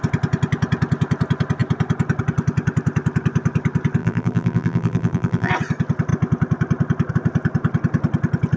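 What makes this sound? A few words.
boat engine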